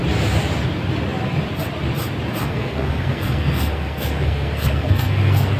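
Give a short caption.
Pencil scratching on drawing paper in short, light strokes, faint, over a steady low hum.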